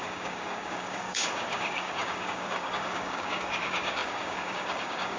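A sharp click about a second in, as a handheld butane torch is lit, then the torch's faint, steady hiss as it is passed over wet acrylic paint to pop the air bubbles in it.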